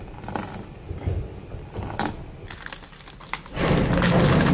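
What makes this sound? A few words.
plastic wrapper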